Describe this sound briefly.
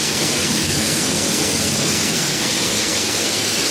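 Pine nut shelling machine running: a loud, steady rushing noise of the machine working, with no clear rhythm or change.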